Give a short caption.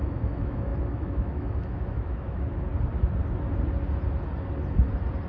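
Steady low rumble of outdoor urban background noise, with no distinct events.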